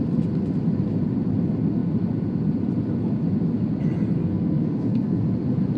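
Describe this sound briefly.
Steady cabin noise of an Airbus A321 on its landing approach, heard inside the passenger cabin: a low, even rumble of engines and rushing air with faint steady whining tones above it.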